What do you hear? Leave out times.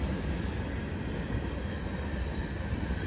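Freight train of autorack and hopper cars rolling past at a level crossing: a steady rumble of steel wheels on rail, with a faint wavering wheel squeal.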